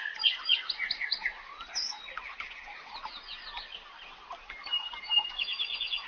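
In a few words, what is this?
bird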